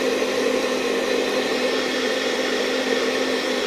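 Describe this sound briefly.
Electric hair dryer running steadily, a constant hum under an even rush of air, drying a baby monkey's fur after its bath.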